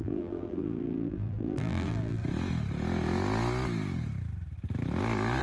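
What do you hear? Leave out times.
250cc dirt bike engine revving up and down in repeated throttle bursts, each rise in pitch quickly falling back, as it is ridden over a rough trail.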